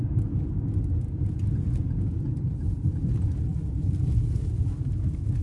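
Steady low rumble of a car driving along the road, heard from inside the cabin: tyre and engine noise.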